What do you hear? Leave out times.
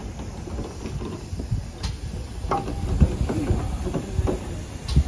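Steam locomotive whistle from a GWR Manor class 4-6-0.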